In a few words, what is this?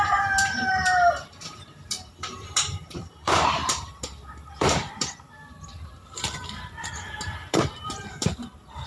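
axe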